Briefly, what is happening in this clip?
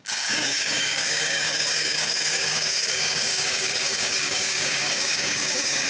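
Small plastic wind-up walking toy.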